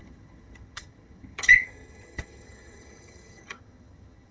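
Harley-Davidson Sport Glide's electrics coming on at switch-on: a sharp click, then a steady high-pitched tone for about two seconds that stops with another click. It shows the reconnected battery circuit is working.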